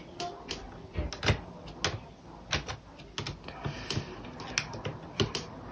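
Irregular light clicks and taps of a small plastic model locomotive being handled and set in place for display.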